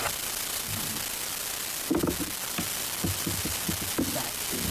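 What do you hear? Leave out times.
A steady static-like hiss.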